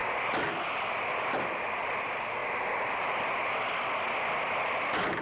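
Wind blowing steadily with a loose wooden window shutter banging against its frame three times, the last knock near the end.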